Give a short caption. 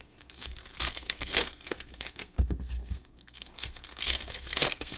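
Foil trading-card pack wrappers being torn open and crinkled by hand, in irregular crackling bursts of tearing and rustling.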